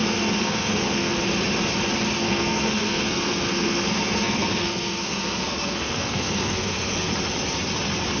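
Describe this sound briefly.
Large 42 band sawmill running steadily, its band blade ripping a teak log, with a constant machine hum under the noise of the cut.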